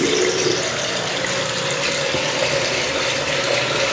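Water running steadily from a tap, a continuous even rush.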